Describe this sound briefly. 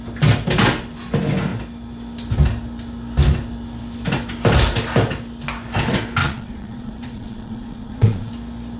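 Irregular knocks and clatters of bottles and a dish drying rack being handled and set down at a kitchen sink, with a steady low hum underneath.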